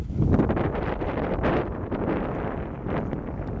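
Wind buffeting the microphone outdoors, a gusty rushing noise with no clear engine tone above it.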